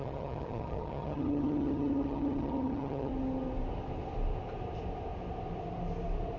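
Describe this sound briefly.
MTR East Rail Line R-Train electric multiple unit heard from inside the car as it slows into a station: a steady running rumble with a motor whine that slowly falls in pitch.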